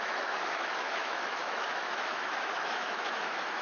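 Audience applause, steady and even.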